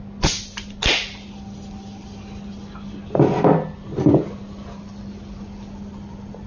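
Aluminium soft-drink can being opened: a click of the pull tab about half a second in, then a sharper crack with a short hiss of escaping gas about a second in. A few dull knocks follow a couple of seconds later.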